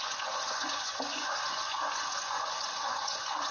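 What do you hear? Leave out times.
Soaked chana dal and dry red chillies frying in hot oil in a stainless steel kadai.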